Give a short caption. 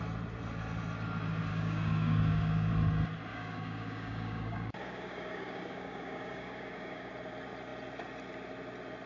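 Small tracked rice combine harvesters, a Kubota DC70 among them, running steadily while cutting rice.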